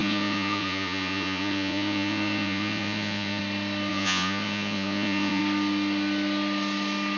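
Steady electrical hum, a low buzz with fainter higher tones above it, with one soft click about four seconds in.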